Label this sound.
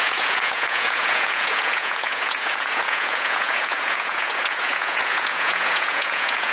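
audience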